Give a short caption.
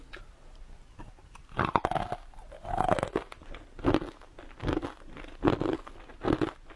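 Close-miked crunching and chewing of a crumbly green frozen powder eaten by the spoonful.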